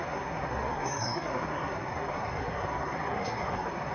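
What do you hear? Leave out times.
Steady wind rushing through tall grass, with some buffeting rumble.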